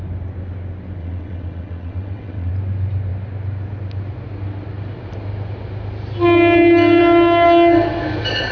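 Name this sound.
train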